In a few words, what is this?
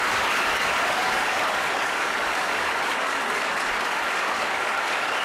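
audience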